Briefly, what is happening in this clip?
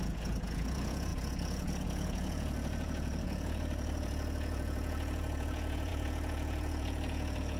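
John Deere 1025R compact tractor's three-cylinder diesel engine starting cold in freezing weather after the glow-plug wait.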